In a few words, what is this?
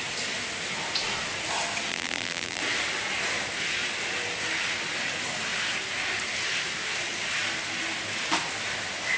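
rain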